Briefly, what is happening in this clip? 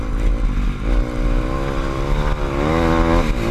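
SSR150 pit bike's single-cylinder four-stroke engine revving up and falling back again and again as it is ridden hard round a dirt track, with a couple of sharp knocks, over steady wind rumble on a helmet-mounted microphone.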